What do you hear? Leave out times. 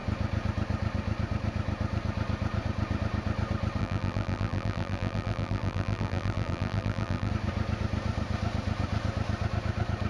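1992 Honda XRV750 Africa Twin's V-twin engine idling steadily, heard close at the exhaust muffler as an even, unbroken stream of exhaust pulses.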